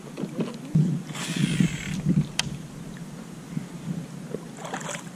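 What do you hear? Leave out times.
Kayak paddle strokes.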